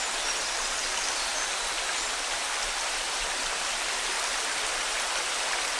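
Steady, even rushing noise with no separate sounds in it.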